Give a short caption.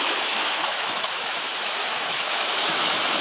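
Small waves washing over a rocky shore and through tide pools, with wind buffeting the microphone.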